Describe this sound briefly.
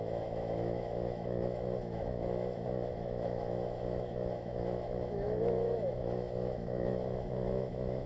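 Grom-clone minibike's small single-cylinder four-stroke engine revving hard through a sit-down wheelie, the revs rising and falling over and over as the throttle is worked.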